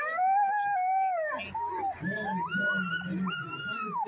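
Sled dogs in harness howling and yipping, eager to run at a race start: two long howls that rise and fall, then a string of shorter, higher howls from several dogs overlapping.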